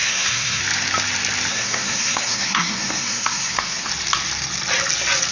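Teriyaki sauce poured into a hot oiled pan of sautéed garlic and ginger, setting off a sudden sizzle that keeps going steadily. From about a second in, a series of short ticks from a wooden spatula against the pan.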